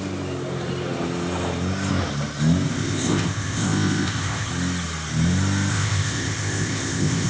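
Off-road trials buggy's engine running steadily, then revving up and down over and over, about once a second, as it is driven over rough ground.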